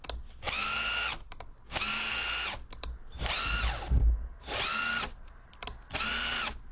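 Cordless impact driver triggered in free air, running unloaded without impacting: about five short bursts, each spinning up to a steady whine and winding down. The motor runs smooth.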